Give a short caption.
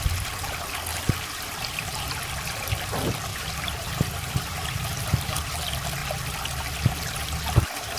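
Shallow stream running over rocks, a steady trickle of water, with a few faint clicks.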